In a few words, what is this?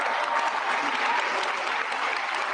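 applause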